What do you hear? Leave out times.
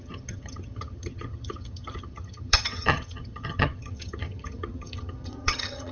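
Metal fork clinking and scraping against a glass mixing bowl while mashing a cooked potato filling, with a scattering of sharper clinks.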